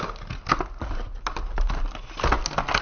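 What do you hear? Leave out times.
Clear plastic packaging and a cardboard box crinkling and rustling as they are handled by hand: a run of irregular crackles and ticks.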